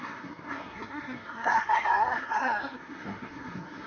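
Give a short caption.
Large flock of domestic itik ducks quacking and chattering continuously.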